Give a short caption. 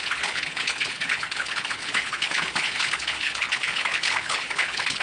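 A flock of pigeons pecking feed off a cardboard-lined floor: a dense, steady run of many small, quick beak taps.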